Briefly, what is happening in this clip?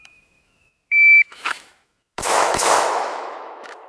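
Shot timer beep.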